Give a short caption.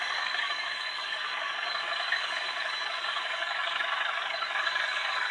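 EM gauge model diesel locomotive running along the track toward the listener. Its running noise grows louder.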